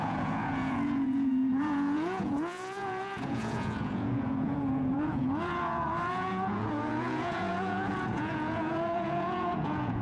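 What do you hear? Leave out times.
Porsche 911 rally car's flat-six engine at racing revs.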